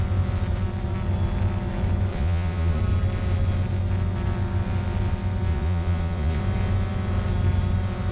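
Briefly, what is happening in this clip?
DJI Phantom quadcopter's motors and propellers whining continuously, heard close-up from the camera on the drone.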